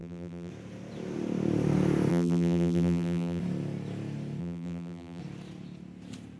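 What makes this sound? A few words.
engine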